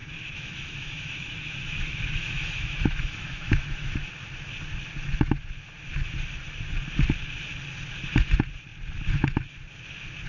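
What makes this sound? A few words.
wind noise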